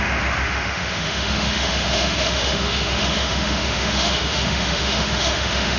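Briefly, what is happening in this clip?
Fire engine idling at the scene, a steady low engine drone.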